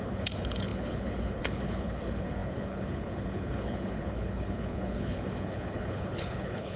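Steady low electrical hum with room noise. A few small sharp clicks come about half a second in and again about one and a half seconds in.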